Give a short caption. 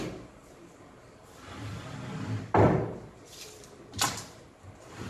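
An oak board being handled on a wooden workbench: three sharp wooden knocks.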